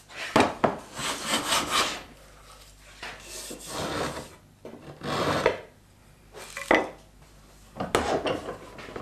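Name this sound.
hand plane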